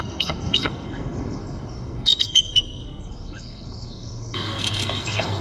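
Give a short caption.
Northern flicker's long call.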